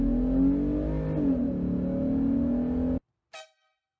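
Car engine running hard at a steady high pitch, cut off suddenly about three seconds in, followed by a brief bright ringing chime.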